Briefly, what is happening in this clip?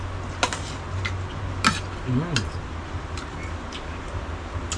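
Metal spoons and forks clicking and scraping against plates as two people eat, in irregular sharp clinks. A low hum comes and goes underneath.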